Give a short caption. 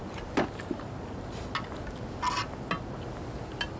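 Mukbang eating sounds: chopsticks or a spoon clicking and scraping on a cast-iron pot lid, with chewing and slurping, as scattered sharp taps over a steady hiss.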